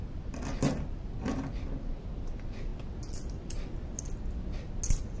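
Euro coins clicking and clinking as they are picked one at a time from a palm and set down: a handful of light, separate clicks, the sharpest about half a second in and again near the end.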